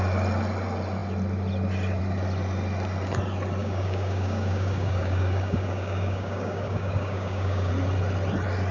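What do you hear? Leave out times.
Wheeled excavator's diesel engine running steadily, a constant low drone that holds one pitch with no load changes or bucket impacts.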